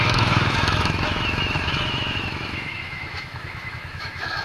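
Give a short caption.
Motorcycle engine running steadily at road speed with wind rush, heard from a camera on the bike.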